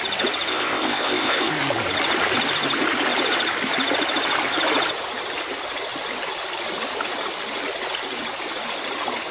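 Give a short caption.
Running water making a steady rushing hiss.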